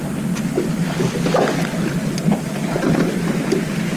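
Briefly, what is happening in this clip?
Steady wind and water noise aboard a small fishing boat at sea, with light scattered knocks and clicks.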